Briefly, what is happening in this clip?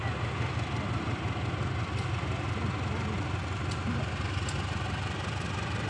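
CC 201 diesel-electric locomotive's diesel engine idling with a steady low throb. A few sharp clicks stand out.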